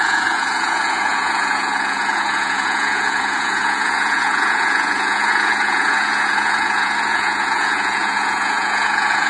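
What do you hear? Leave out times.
STARS air ambulance helicopter running steadily on the helipad, its turbine engines and rotor turning at ground idle before liftoff.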